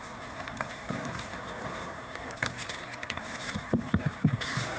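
Small clicks and knocks of hands working the clamps on the heater matrix coolant pipes, with scattered ticks and a quick run of about four sharp clicks about four seconds in.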